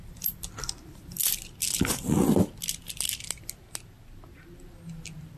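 Costume jewelry being handled: a scatter of small clicks and brief rustles over about four seconds, then quiet.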